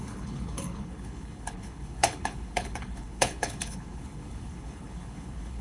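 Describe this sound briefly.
Wooden spatula stirring chicken and basil in a camping pot.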